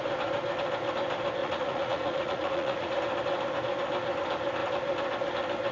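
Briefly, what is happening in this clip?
Bridgeport vertical milling machine running, its spindle giving a steady mid-pitched hum while an end mill cuts a pocket in an aluminium block as the table is hand-fed along X.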